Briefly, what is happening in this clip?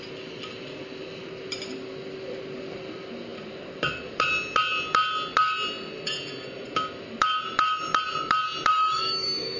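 Hand hammer peening a hot rivet on a pair of blacksmith's tongs against an anvil.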